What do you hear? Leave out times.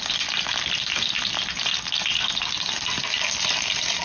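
An egg frying in hot oil in a skillet, sizzling steadily with a dense crackle of small pops.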